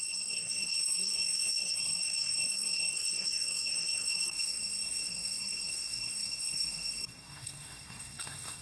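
Loud, steady, shrill chorus of forest insects, several high continuous tones at once, which cuts off abruptly about seven seconds in. After it, quieter footsteps and rustling in dry leaves on a dirt path, with a few light clicks.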